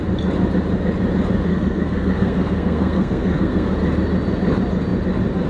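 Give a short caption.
WDG3A ALCO diesel-electric locomotive's engine running with a steady low drone as it moves its train slowly.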